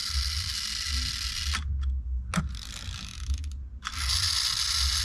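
Toy hot rod's pull-back motor ratcheting as the car is dragged backward along a tabletop, winding its spring. Two long rasping pulls, one of about two seconds and a second starting just past the middle, with a couple of sharp clicks between them.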